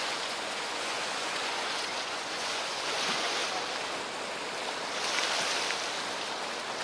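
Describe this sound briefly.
Fast river rapids rushing steadily, swelling a little louder now and then.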